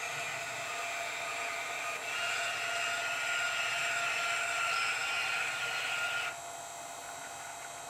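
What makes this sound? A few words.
tyre truing machine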